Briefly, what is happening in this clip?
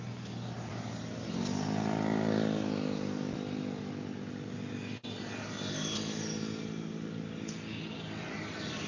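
An aircraft engine droning steadily overhead.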